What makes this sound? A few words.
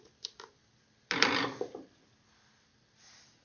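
pouring milk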